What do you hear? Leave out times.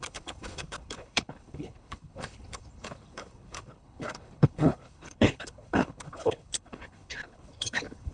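Irregular metallic clicks, clinks and knocks of hand tools and a bolt being handled during suspension work on a car.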